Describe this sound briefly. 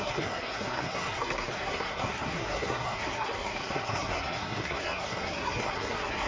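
A shallow forest stream flowing and trickling over roots and stones: a faint, steady rush of water.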